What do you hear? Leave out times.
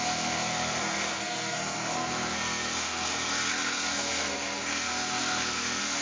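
Brush cutter's small petrol engine running at high speed as the line head cuts grass.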